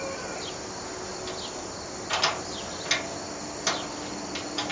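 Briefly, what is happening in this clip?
Scattered light clicks and knocks of galvanized sheet-metal nest box parts being handled and fitted together, over a steady background hiss.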